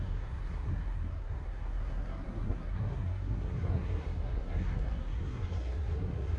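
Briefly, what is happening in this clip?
Road noise of a moving car: a steady low rumble of engine and tyres.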